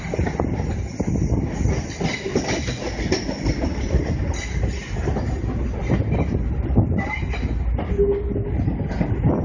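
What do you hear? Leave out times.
Moving Sri Lanka Railways passenger train heard from an open coach doorway: steady rumble of the running train with rapid clicking of wheels over the track.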